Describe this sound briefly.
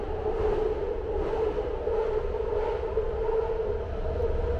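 Legacy-fleet BART train car heard from inside while it runs.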